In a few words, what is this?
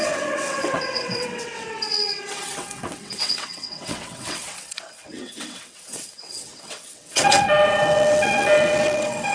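electric train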